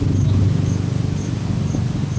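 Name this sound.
insect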